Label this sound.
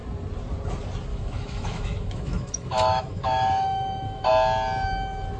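elevator chime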